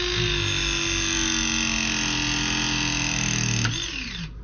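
RIDGID battery press tool crimping a fitting onto a copper pipe: its motor whines with several steady tones, its pitch sinking slowly as the jaws close under load. About four seconds in it releases with a short rising-then-falling whine and stops.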